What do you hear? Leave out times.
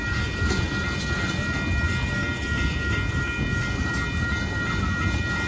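Union Pacific mixed freight train's cars rolling steadily past, a continuous rumble of wheels on rail with clickety-clack. Over it, the grade-crossing signal's bell rings steadily, as it does while the gates are down.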